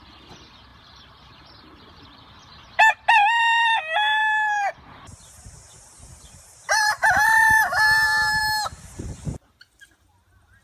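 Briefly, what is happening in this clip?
Roosters crowing.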